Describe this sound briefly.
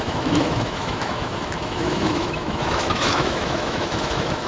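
Steady low rumbling background noise, such as wind or handling on the microphone.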